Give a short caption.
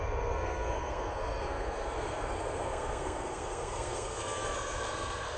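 Boeing 757 airliner landing, its jet engines giving a steady deep roar with a whine.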